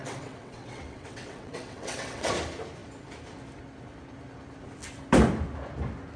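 Pinsetter machinery clattering and knocking as it sets a full rack of pins, over a steady machine hum. About five seconds in, a Storm Pitch Black urethane bowling ball is released and lands on the lane with a single loud thud, then rolls away.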